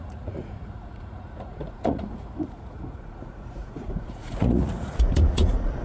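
Low steady hum of a car heard from inside the cabin, with a sharp click about one and a half seconds in. Near the end come three or four loud thumps and knocks of a car door being opened and handled.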